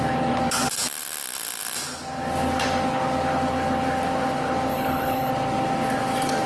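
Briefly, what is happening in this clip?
Shop power tools heard in short edited clips.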